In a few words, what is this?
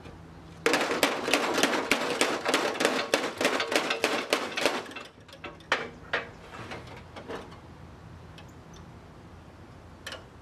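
metal cutting tool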